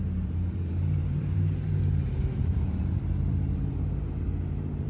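Motor vehicle engine running on the road next to the yard, a steady low hum that swells a little in the middle.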